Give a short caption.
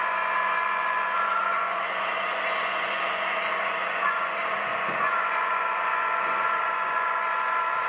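DCC sound decoders in HO scale Southern Pacific diesel locomotives playing a steady diesel engine run through their small onboard speakers, tinny and steady as the locomotives creep along.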